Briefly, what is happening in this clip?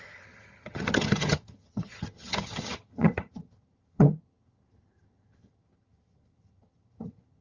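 A deck of oracle cards being shuffled by hand in three bouts, with scattered short taps of cards between the shuffles.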